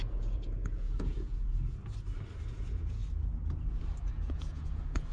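Handling noise: a knock just after the start, then a few light clicks and rustles over a steady low rumble.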